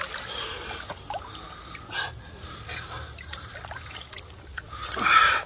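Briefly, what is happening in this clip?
Water dripping and trickling, broken by scattered light splashes and small plops, several of which slide quickly downward in pitch.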